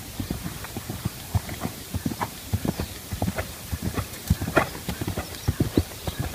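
Hoofbeats of an unshod horse trotting on hard, uneven grass ground: a run of dull thuds that grow louder over the last few seconds as the horse comes closer.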